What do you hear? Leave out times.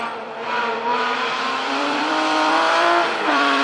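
Racing car engines revving hard up the hill, their pitch climbing and dropping sharply again and again at each gear change, as one car after another passes: a single-seater formula car, a Lotus Exige and a BMW E30 touring car.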